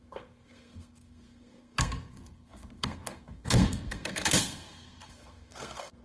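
A run of knocks and thuds with rubbing and rustling in between, from things being handled close to the microphone. The loudest knock comes a little past three and a half seconds in. A faint steady hum runs underneath.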